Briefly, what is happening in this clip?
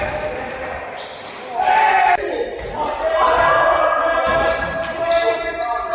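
Players' voices calling and shouting in an echoing sports hall, with a basketball bouncing on the hardwood floor.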